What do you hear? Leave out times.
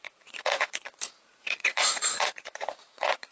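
Slate pencil being bitten and chewed right against a microphone: a dense run of dry crunches and sharp clicks.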